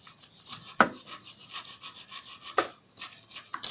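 A rubber eraser rubbing back and forth over the gold edge contacts of a desktop RAM module in faint repeated strokes, with two sharp clicks, one about a second in and one near three seconds. It is scrubbing off the carbon build-up on the contacts that is blamed for a PC that powers on but gives no display.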